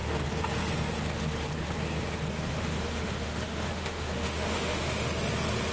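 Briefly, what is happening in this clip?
Volvo EC210B excavator's diesel engine running steadily while the boom and bucket work, with a steady tone held above the engine's low note.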